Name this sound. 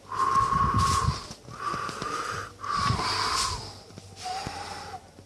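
claw machine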